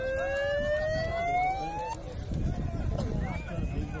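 A large outdoor crowd of kupkari spectators murmuring and calling out. Over the first two seconds a long, clear tone rises steadily in pitch and then cuts off suddenly.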